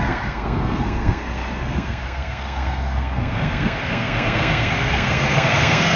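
Iveco heavy-haul tractor unit's diesel engine running as the lorry drives slowly past. It grows louder about three and a half seconds in, when the cab comes close, with tyre and road noise.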